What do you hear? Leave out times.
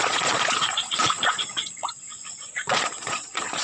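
Insects buzzing and chirping steadily, a high continuous drone with fast repeating chirps.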